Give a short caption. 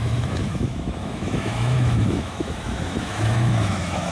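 Mahindra Scorpio Classic's four-cylinder diesel engine revving up and easing off several times as the rear-wheel-drive SUV drives over loose sand.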